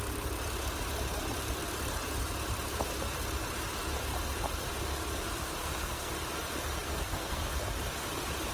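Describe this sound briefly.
Motorcycle running steadily on the road, heard from the rider's seat as a continuous low rumble.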